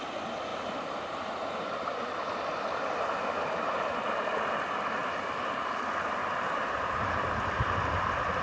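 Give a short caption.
Shallow river running over rocks and riffles.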